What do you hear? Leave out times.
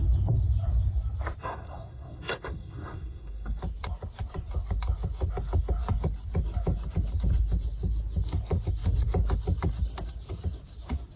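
Rusted blade of an antique hand saw being worked loose from its wooden handle: a run of faint clicks and scraping of steel against wood, with a few sharper knocks.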